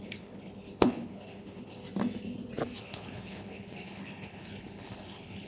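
A few sharp clicks and knocks from handling, the loudest about a second in, over a faint steady hum and a light trickle of water, as from a running aquarium.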